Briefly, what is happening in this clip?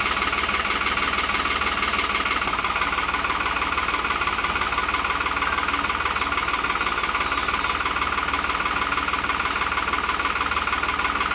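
New Holland TT55 tractor's diesel engine running steadily at idle.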